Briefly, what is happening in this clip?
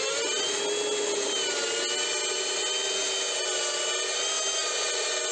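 Bench drill press starting up and running with a steady whine while a step drill bit cuts through 5 mm steel sheet.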